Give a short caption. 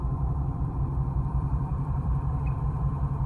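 A fishing boat's engine running steadily: a low, even drone with no change in pitch or level.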